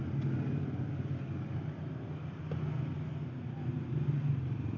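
A motor vehicle engine running close by, a steady low drone that swells and eases slightly, with street traffic noise.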